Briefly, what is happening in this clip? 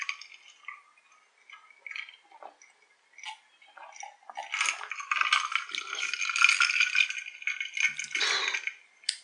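Close-up crunching of a crisp cassava chip.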